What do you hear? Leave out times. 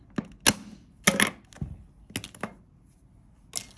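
Hard plastic clicking and knocking as the gateway's clipped-on plastic top lid comes free and is handled: a dozen or so separate sharp clicks and taps.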